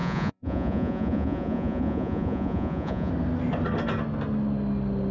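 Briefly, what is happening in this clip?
Heavy diesel truck engine running steadily.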